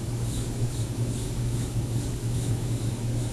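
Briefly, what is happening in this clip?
Fingers rubbing and kneading the skin and muscle at the side of a neck in deep-tissue massage, a faint scratchy rubbing over a steady low hum.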